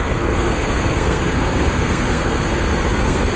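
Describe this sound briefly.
Rushing white water of a mountain river pouring over rapids and a small falls.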